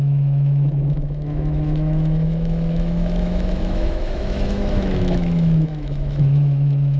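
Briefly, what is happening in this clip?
Turbocharged 1.6-litre four-cylinder engine of a Toyota Corolla AE92, heard from inside the cabin, pulling through the gears. Its pitch climbs and falls back several times with the shifts.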